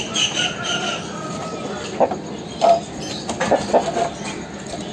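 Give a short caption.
Aseel rooster clucking.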